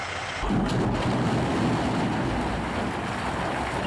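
A loader bucket dumps a load of rock into an empty plastic-lined dump trailer. About half a second in, there is a sudden crash of stone hitting the bed, with a few sharp impacts. It then turns into a steady dense rush of falling rock.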